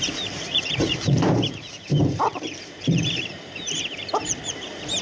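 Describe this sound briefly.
A brood of chicks cheeping continuously in high, rapid peeps, while the mother hen gives low, short clucks.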